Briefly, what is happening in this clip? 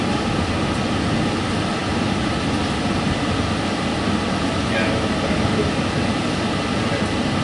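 Interior running noise of a London Overground Class 378 Electrostar electric train: a steady rumble of wheels on rail and traction equipment that slowly gets quieter as the train draws into a station.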